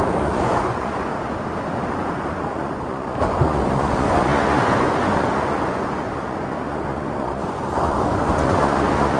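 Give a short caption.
Small waves breaking and washing over a stony beach.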